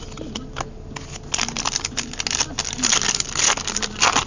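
Foil trading-card pack wrapper crinkling and tearing as it is handled, starting about one and a half seconds in, with the loudest crackle near the end.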